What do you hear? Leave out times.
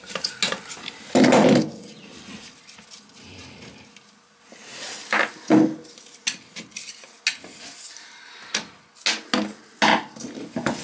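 Metal clinks and knocks as a socket is worked off a toilet's closet-bolt nut, and the nut and tools are set down on a tile floor.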